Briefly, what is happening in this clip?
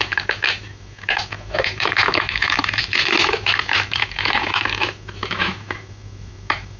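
Plastic wrapper of a Fitbar snack bar being crinkled and torn open by hand.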